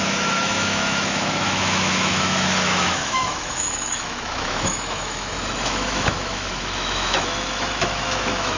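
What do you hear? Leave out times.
Side-loading garbage truck working at the kerb.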